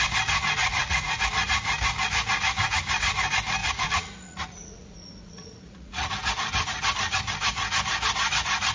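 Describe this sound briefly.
Coconut flesh grated on a metal hand grater: fast, repeated scraping strokes.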